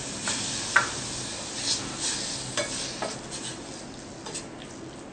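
Wooden spatula stirring grated raw mango in a stainless steel pan, with a few irregular scrapes and knocks against the pan over a steady hiss; the strokes thin out in the second half.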